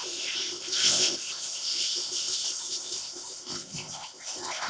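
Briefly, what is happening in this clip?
Clothes being hand-rinsed in a plastic basin, with irregular sloshing and splashing of water.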